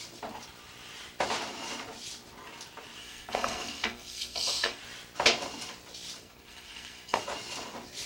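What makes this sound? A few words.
sewer camera cable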